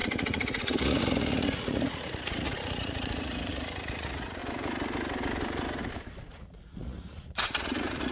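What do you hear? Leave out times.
KTM enduro motorcycle engine revving in uneven bursts, the throttle opening and closing.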